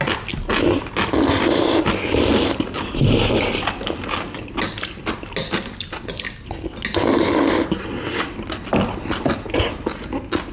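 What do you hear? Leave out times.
Close-up eating of spicy bibim noodles and steamed dumplings: chewing and wet mouth sounds with many small clicks.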